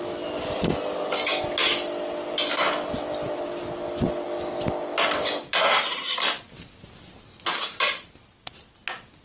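Kitchen knife striking and scraping on a granite chopping board: sharp clicks and knocks mixed with longer scraping strokes. A steady hum from a running washing machine lies under the first half and stops about halfway through, leaving sparser strikes.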